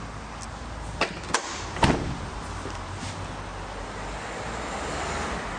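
Three sharp knocks a little over a second in, the last and loudest ringing briefly, over a steady low hum.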